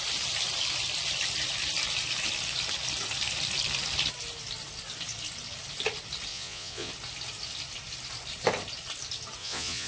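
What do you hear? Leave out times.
Potato chunks sizzling and crackling as they fry in hot oil in an aluminium kadhai, turned with a steel spatula that gives a few sharp taps against the pan.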